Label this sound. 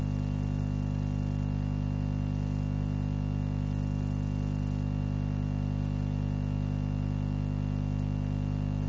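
mains hum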